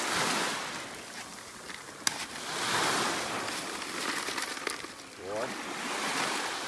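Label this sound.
waves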